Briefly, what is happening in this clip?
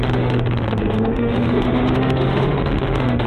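TM K9 125cc water-cooled two-stroke shifter kart engine running hard at racing speed. Its note holds mostly steady.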